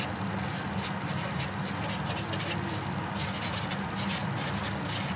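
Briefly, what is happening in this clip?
Pen writing on paper: a run of short, quick scratchy strokes as a line of handwriting is written, over a faint steady low hum.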